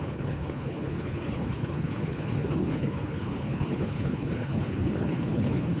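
Large car ferry's engines and propeller wash churning the water as it manoeuvres alongside to berth, a steady low rumble, with wind buffeting the microphone.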